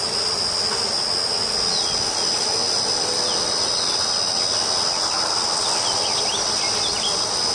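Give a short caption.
Steady high-pitched drone of insects in the surrounding vegetation, with honeybees buzzing around an open hive.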